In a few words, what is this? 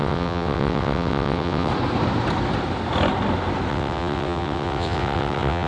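truck engine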